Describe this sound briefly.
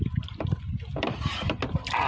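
Sea water lapping and sloshing against a small boat's hull, a steady low rumble with many short knocks throughout.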